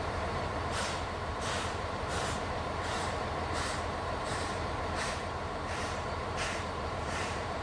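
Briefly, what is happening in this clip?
C11 tank steam locomotive working.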